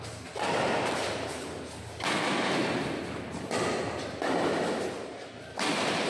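Badminton rackets striking the shuttlecock in a doubles rally: about six sharp hits, one to one and a half seconds apart, each ringing on in the echo of a large hall.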